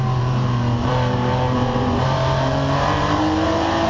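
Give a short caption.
Engine of a 2-litre BMW race car heard from inside the cockpit at racing speed, its revs climbing and stepping down as it changes gear.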